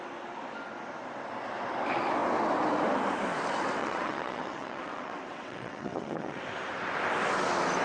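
Road traffic: two vehicles pass close by one after the other, each swelling up and fading, the louder passes about two and a half and seven and a half seconds in, with a few brief clicks in between.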